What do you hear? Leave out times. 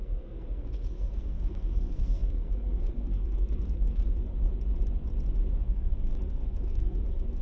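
Car driving slowly up a multi-storey car park ramp, heard from inside the cabin: a steady low engine and road rumble with a few faint clicks and rattles.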